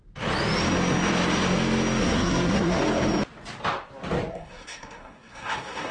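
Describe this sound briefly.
Electric power saw cutting through the wooden framing of a garage door opening, running in several separate cuts with short stops between them. Its high motor whine sags in pitch as the blade works through the wood.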